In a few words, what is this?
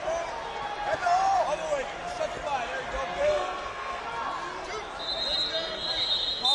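whistle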